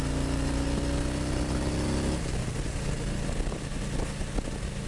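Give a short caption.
Harley-Davidson Street Glide Special's Milwaukee-Eight 107 V-twin running while the motorcycle is ridden on the road.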